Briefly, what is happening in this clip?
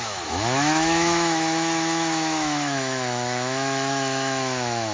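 Stihl MS180C two-stroke chainsaw cutting into a live oak log with a dull chain. The engine's pitch sags and recovers again and again as it bogs under load while barely cutting.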